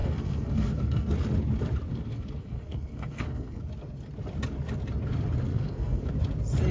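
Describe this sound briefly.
Car driving on town streets, heard from inside the cabin: a steady low rumble of engine and tyres, dipping slightly in level a few times.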